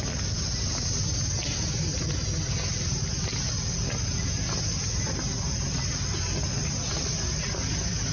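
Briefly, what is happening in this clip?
Steady, faint insect chorus, a constant high buzz, over a low background rumble, with a few faint ticks.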